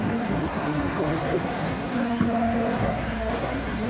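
Coffee vending machine running with a steady mechanical hum as it dispenses coffee into a paper cup.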